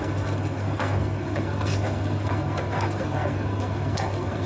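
Plastic spatula stirring a thick chicken curry in a nonstick pot: irregular light clicks and scrapes against the pot, with a sharper knock about a second in, over a steady low hum.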